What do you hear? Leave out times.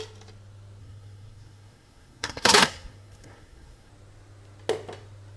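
A metal spoon tapping and scraping against a blender jug over a steel pot, a quick series of sharp taps.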